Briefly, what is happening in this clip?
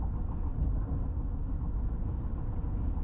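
Steady road rumble of a car driving at highway speed on concrete pavement, with faint clicks now and then.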